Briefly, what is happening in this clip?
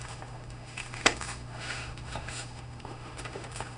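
Close-up chewing and biting of deep-fried chicken, with many short crunches of the crispy coating scattered through.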